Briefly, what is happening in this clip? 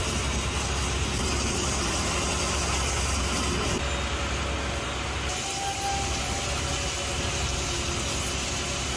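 Fishing boat's engine running steadily with a constant low hum.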